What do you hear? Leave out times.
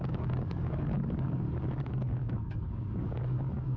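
Morris 1100 banger racing car heard from inside the cabin: its A-series four-cylinder engine runs steadily under load, with constant rattles and knocks from the car over the track.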